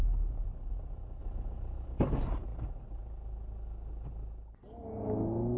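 Dashcam recording of low, steady car rumble from road and engine noise, with one sharp thud about two seconds in. Near the end the sound cuts to a different recording: a pitched hum that rises in short repeated steps.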